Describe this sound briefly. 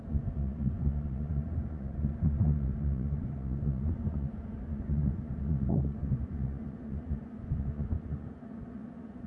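Wind rumbling on the microphone over a low, steady hum from the approaching lake freighter's EMD diesel engines.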